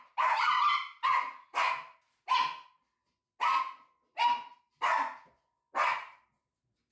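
A dog letting out a rapid run of short, high-pitched yelps, about ten in all, in protest at having its nails trimmed; the yelps stop about six seconds in.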